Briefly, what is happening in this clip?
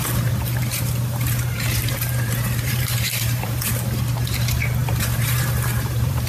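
A pot of coconut milk and vegetables simmering, giving scattered faint pops and ticks over a steady low hum.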